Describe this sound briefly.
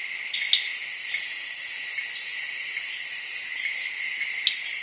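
Night-time insect chorus in a tropical forest.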